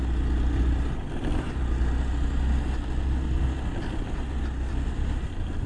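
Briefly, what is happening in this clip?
Motorcycle engine running with a steady low drone as the bike is ridden along a rough, potholed dirt road; the drone drops away briefly a few times.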